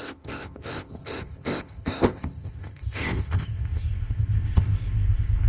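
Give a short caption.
A screw being worked into the Mini Cooper S intake heat shield by hand.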